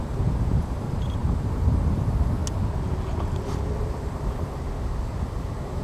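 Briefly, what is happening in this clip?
Wind buffeting an action camera's microphone, a gusty low rumble that rises and falls, with two or three faint clicks.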